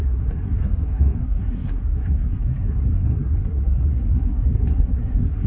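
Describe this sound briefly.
Car driving slowly on a paved road, heard from inside the cabin: a steady low rumble of engine and tyres.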